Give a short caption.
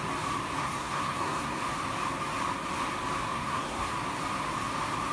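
Jonsen SD300 wet deburring machine running, its wide sanding belt and planetary disk-brush heads turning as parts ride the conveyor.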